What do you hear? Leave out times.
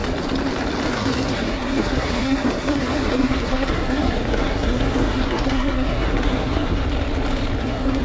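A mountain bike rolling fast: wind rushing over the microphone, with a steady drone from the bike itself.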